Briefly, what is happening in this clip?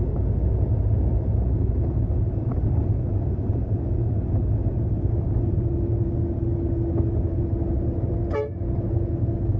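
Concrete mixer truck running with a steady low rumble and drone.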